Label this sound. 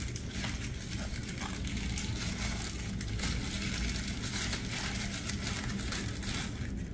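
wrapping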